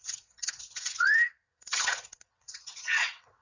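Bicycle chain and rear derailleur rattling and clicking in short bursts as they are worked by hand. One brief rising whistle-like note comes about a second in and is the loudest sound.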